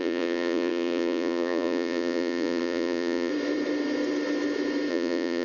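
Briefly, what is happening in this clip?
Hydraulic pump of a 1/14 scale Lesu ET26L RC excavator whining steadily as the machine works its arm and bucket, the pitch wavering slightly with the load.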